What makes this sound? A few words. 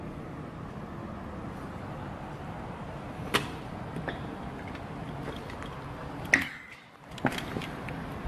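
wind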